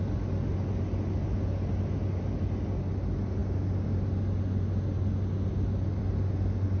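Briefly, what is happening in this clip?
Small high-wing propeller plane's engine and propeller droning steadily, heard from inside the cabin.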